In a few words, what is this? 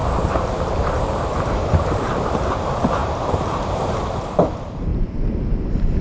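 bird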